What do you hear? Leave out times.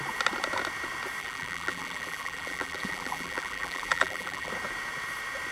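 Underwater sound picked up by a camera in its waterproof housing: a steady high hum with irregular sharp clicks and crackles scattered through it.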